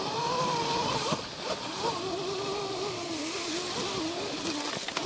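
Sur-Ron electric dirt bike's motor and drive whining, its pitch wavering up and down with the throttle, over the rumble of tyres on leaves and dirt. A couple of short knocks about one and a half seconds in.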